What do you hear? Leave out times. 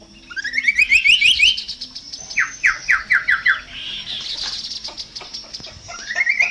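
Chestnut-capped babbler (Timalia pileata) singing.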